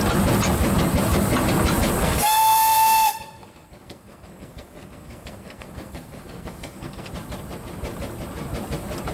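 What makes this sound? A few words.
steam locomotive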